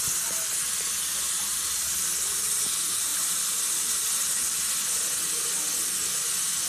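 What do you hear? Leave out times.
A steady hiss, strongest in the high range.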